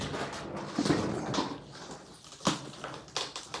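Scraping and knocking as a heavy ACIQ 3-ton condenser unit is rocked and tipped on a wooden pallet, with several sharp knocks and a heavy thump near the end.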